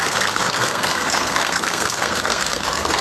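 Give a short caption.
Steady applause: a large group of people clapping together.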